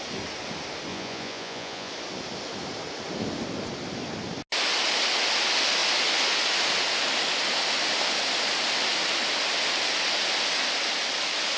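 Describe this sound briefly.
Sea surf washing onto a sandy beach, a steady hiss of breaking water.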